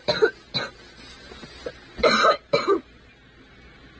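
A young woman coughing: a few short coughs in the first second, then two louder harsh coughs a little past two seconds in. It is a lingering cough from an illness of about eighteen days that antibiotics have not cleared.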